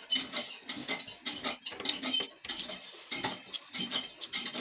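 Close-up chewing and lip-smacking while eating rice and chicken by hand, a quick run of wet smacks about two to three a second.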